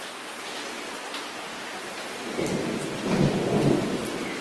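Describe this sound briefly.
Rain falling steadily into a shallow puddle.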